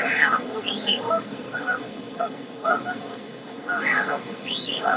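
A flock of waterbirds calling, with many overlapping calls: short harsh notes and thin high whistles that rise and fall, easing off in the middle before picking up again. The calls are heard from a live cam's feed, picked up off computer speakers by a microphone.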